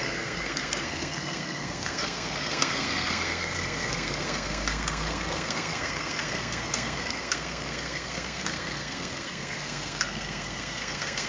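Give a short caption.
DCC-controlled model streetcars, including a Bachmann Peter Witt car, running on Rivarossi tramway track: a steady whirr from the small motors and gears, with many small irregular clicks from the wheels over rail joints and switches.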